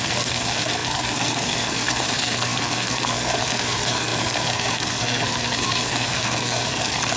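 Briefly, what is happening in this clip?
Running water trickling steadily, with a faint steady low hum underneath.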